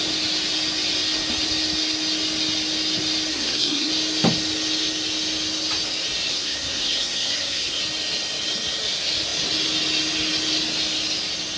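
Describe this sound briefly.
Electric motor-driven air mover running steadily.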